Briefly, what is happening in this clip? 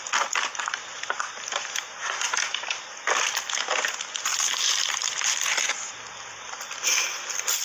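Hard reshaped ice coated in matcha powder crunching as it is bitten and chewed in big bites: many sharp crunches in quick succession.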